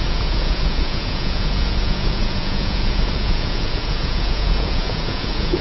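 Steady hiss with a low rumble underneath, the noise of an old camcorder recording outdoors, with a brief faint pitched sound right at the start.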